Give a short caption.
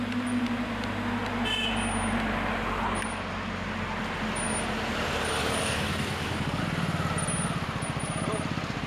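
Road traffic running past.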